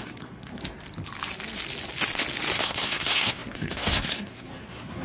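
Clear cellophane wrapping on a serrated bread knife crinkling and rustling as it is handled and opened, in irregular bursts, loudest in the middle.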